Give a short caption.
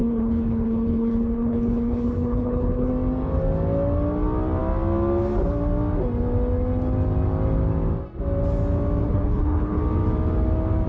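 Lamborghini Huracán's V10 engine accelerating hard on track, heard from inside the cabin.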